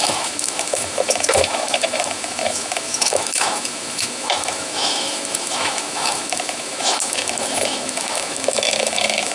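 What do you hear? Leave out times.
Close handling noises of a knife blade working at a plastic GoPro adhesive mount and the red backing liner of its 3M VHB tape: scattered small clicks and scrapes.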